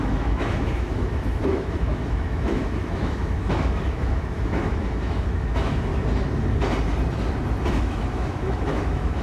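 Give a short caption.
Shinano Railway train running, heard from inside the carriage: a steady low rumble with repeated clicks of the wheels over the rails.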